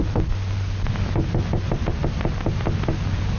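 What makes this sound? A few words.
hammer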